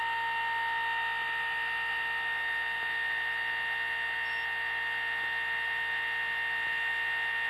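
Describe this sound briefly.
Pulse motor running on four drive coils at 12 volts.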